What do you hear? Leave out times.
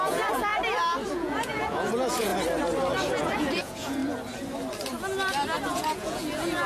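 Several people talking at once, voices overlapping as chatter.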